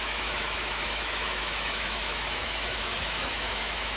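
Powerful water spray hissing loudly and steadily.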